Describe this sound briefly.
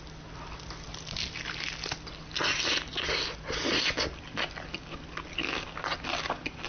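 Close-miked biting and chewing of a roasted German pork knuckle (schweinshaxe): the crisp skin crunches and crackles between moist chewing sounds.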